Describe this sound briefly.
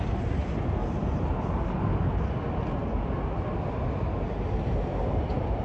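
Semi-truck diesel engines running as the big rigs pull by.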